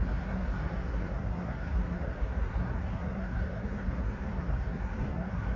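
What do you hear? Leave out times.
Low, steady rumble of new GM full-size SUVs idling and rolling slowly out of the assembly plant, with a faint steady hum above it.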